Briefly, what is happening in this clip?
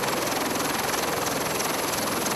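CH-46 Sea Knight tandem-rotor helicopter running on the ground with both rotors turning: a steady rush of turbine and rotor-blade noise.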